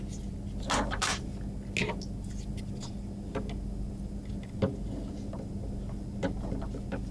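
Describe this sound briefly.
Cables and a plug-in power adapter being picked up and set down on a wooden desk.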